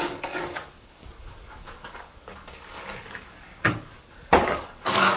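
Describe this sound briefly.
Trowel scraping thin-set mortar on the ceiling in short rough strokes, with a few sharp clicks of the tool.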